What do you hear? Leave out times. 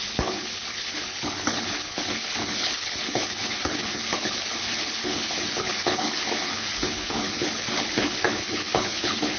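Crushed ginger, curry leaves and dried red chillies sizzling steadily in hot oil in a metal wok. A metal ladle stirs them, with scattered clicks and scrapes against the pan.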